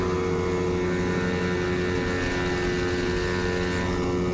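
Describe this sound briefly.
Single-cylinder engine of a Honda Vario scooter running hard at high speed, holding one steady pitch with no rise or fall, as the automatic transmission keeps the revs constant.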